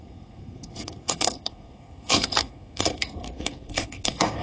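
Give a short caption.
Jefferson nickels clicking and clinking against each other as a fingertip pushes and tips them over along a row, in irregular sharp clicks, sometimes several in quick succession.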